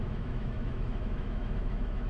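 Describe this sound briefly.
Truck engine idling steadily, heard from inside the cab.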